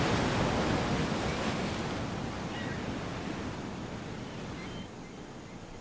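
Sea waves crashing against cliffs, a steady surf wash that slowly fades away, with a few faint seabird calls in the middle.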